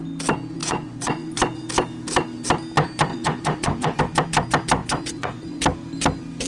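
Kitchen knife slicing a carrot on a round wooden chopping board: a regular run of sharp knocks of the blade on the wood, quickening to about five a second in the middle, then slowing again near the end.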